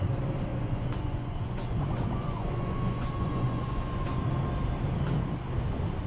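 Triumph Thruxton R's 1200 cc parallel-twin engine running steadily at road speed, under heavy wind rumble on the microphone. The engine note eases slightly in the middle.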